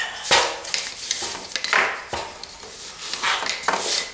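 A laminate flooring offcut being handled on the floor and pushed against the foot of a wooden door jamb: a few sharp wooden knocks, loudest about half a second in, with scraping between them.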